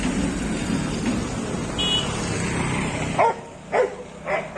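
A steady low rumbling noise, then a dog barking four times in quick succession from about three and a half seconds in.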